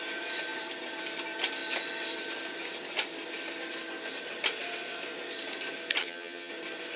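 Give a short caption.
A fishing boat's engine running steadily, heard inside the wheelhouse as a hum, with irregular sharp knocks and rattles, about ten of them, as the boat runs through choppy water.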